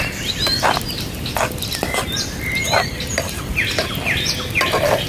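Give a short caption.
Small birds chirping and singing, with a metal spatula scraping and knocking on a frying pan as rice is stirred. Under them is a steady sizzling hiss from the rice frying.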